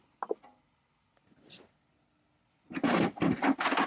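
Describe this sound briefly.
Workshop handling sounds: metal tool parts and a sheet-metal case set down and moved on a wooden workbench, giving scattered knocks, clunks and scrapes.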